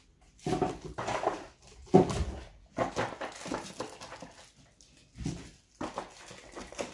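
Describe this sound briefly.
Cardboard box and crumpled packing paper rustling and scraping in irregular bursts as items are lifted out of a parcel.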